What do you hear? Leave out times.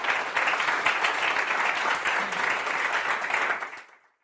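Audience applauding.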